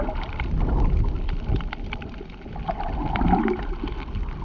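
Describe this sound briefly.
Water heard from just under the surface: a muffled, steady gurgling hiss.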